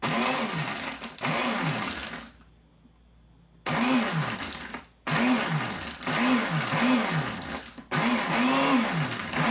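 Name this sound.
blender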